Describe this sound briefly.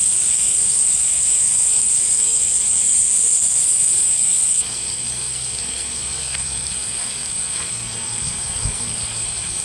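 A steady high-pitched insect chorus.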